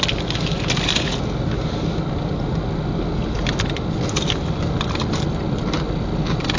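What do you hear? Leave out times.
Steady low hum of a car idling, heard from inside the cabin.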